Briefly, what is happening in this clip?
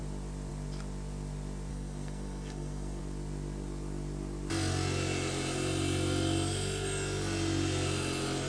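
Pro Max bench grinder running with a steady motor hum.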